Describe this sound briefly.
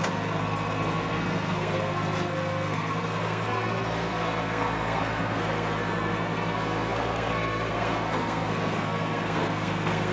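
Lawn mower engine running at a steady speed, close to the microphone.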